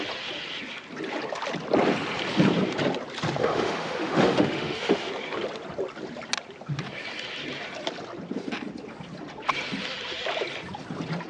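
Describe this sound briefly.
Water slapping and lapping against the hull of a small aluminium boat, in uneven surges, with a few sharp clicks or knocks.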